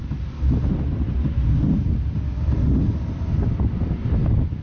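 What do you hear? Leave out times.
Wind buffeting the microphone in gusts while riding in an open-sided passenger vehicle, with its running and road noise as a low rumble underneath.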